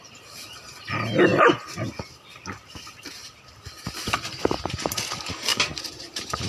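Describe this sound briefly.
A puppy playing with a cat.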